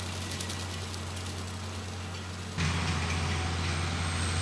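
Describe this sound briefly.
International Harvester 1066 tractor's diesel engine running steadily while it pulls a rotary cutter through tall grass, a constant low drone.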